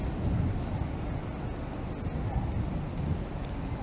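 Outdoor street ambience: a steady hiss with an uneven low rumble of wind on the microphone, and a few faint ticks near the end.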